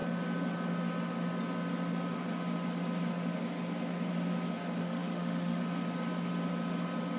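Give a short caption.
Steady hum of a touch tank's circulating water pump, with the even wash of moving water, unchanging throughout.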